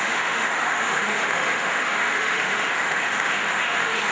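Many people applauding steadily.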